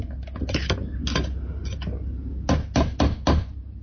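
Claw hammer striking the butt of a screwdriver whose tip is set against the old wear ring of a Sea-Doo jet pump, driving the ring out of the pump housing: sharp metallic taps, a couple about a second in, then a quick run of four near the end.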